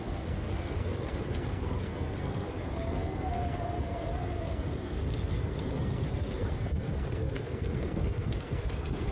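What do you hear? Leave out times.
Steady rain falling on a wet concrete rooftop, with scattered drop ticks over a low, buffeting rumble of gusty wind.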